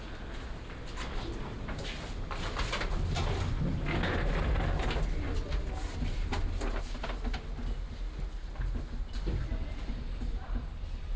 Schottenring, Wien, Austria - (198) Metro station elevator
Binaural recording of a metro station elevator ride.
Recorded with Soundman OKM + Sony D100
Österreich